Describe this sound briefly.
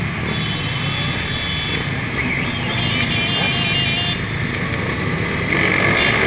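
Sport motorcycles riding together in city traffic: a steady engine drone under road noise.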